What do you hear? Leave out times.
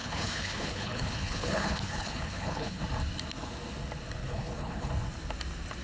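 Wind buffeting the microphone in a steady low rumble, over a hiss of rain and cars on a wet road.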